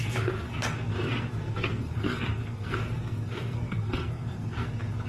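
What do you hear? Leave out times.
A crunchy oat granola bar (Nature Valley Crunchy Almond Butter) being bitten and chewed.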